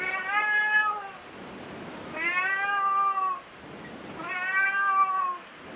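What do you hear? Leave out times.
Domestic cat meowing over and over.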